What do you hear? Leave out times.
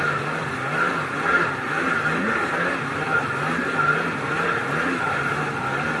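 1998 Kawasaki SXi Pro stand-up jet ski's two-stroke engine running under way.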